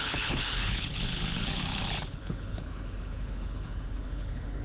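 Cordless drill running on a roofing screw in a metal roof panel, in two runs of about a second each with a short break between, stopping a little under two and a half seconds in.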